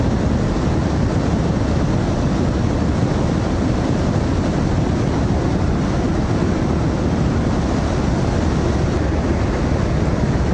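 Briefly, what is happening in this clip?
Steady rush of wind and riding noise from a Honda VTR250 motorcycle cruising at about 70 km/h.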